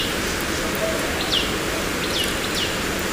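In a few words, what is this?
bird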